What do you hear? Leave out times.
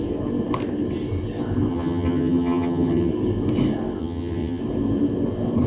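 Small metal clicks and light taps as a screwdriver works on a spinning fishing reel's small metal parts, scattered and irregular.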